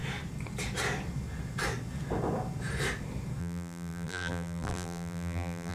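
A few short, quiet breaths from people, irregularly spaced, over a steady low room hum.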